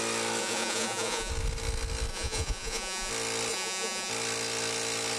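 High-pressure air compressor running steadily with a motor hum, filling a PCP airgun toward 2,000 PSI. About one and a half seconds in, a stretch of low, rumbling thuds is heard for a second or so.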